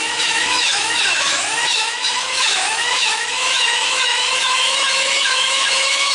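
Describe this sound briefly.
Electric hand planer running and shaving a curved wooden handrail piece, its motor whine dipping in pitch as the blades bite under load and recovering between passes.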